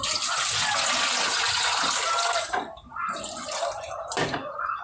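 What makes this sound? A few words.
water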